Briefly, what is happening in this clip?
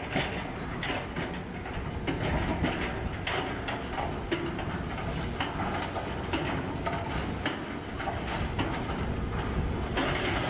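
Excavator demolishing a concrete building: the machine's engine running steadily under irregular clanking and crunching as its bucket works into broken concrete, rebar and falling debris.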